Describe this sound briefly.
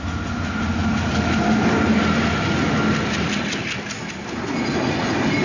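Diesel-hauled express passenger train running through a station at speed.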